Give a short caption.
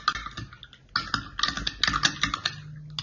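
A metal spoon stirring fresh brewer's yeast into water in a glass tumbler.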